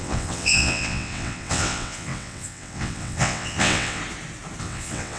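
Indoor football in play on a wooden gym floor: a series of ball kicks and thuds, with short high squeaks of shoes on the floor about half a second in.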